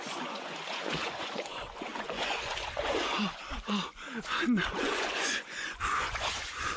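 Water splashing and sloshing as a person swims and crawls out of a lake's shallows, with a few short shouts, the loudest about four and a half seconds in.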